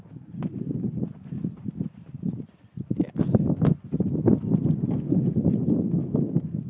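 Hoofbeats of a Tennessee Walking Horse walking on soft arena sand: a quick, irregular run of low thuds that grows busier about halfway through.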